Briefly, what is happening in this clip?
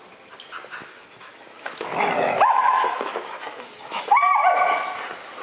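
Dogs playing.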